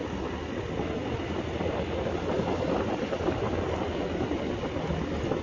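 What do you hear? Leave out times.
A small fuel-injected scooter being ridden at a steady pace: its engine runs evenly under a constant rumble of tyre and road noise.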